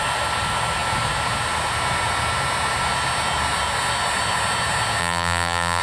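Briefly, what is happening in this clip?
Electric heat gun running steadily, its fan blowing with a high whine, as it shrinks heat-shrink wire connectors.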